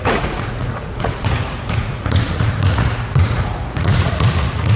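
A basketball bouncing on a hardwood gym floor as it is dribbled, with sharp thuds coming about twice a second later on.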